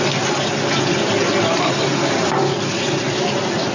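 Water from a hand-held shower hose spraying over a spiny sea urchin as it is rinsed, a steady hiss. One sharp click about two and a half seconds in.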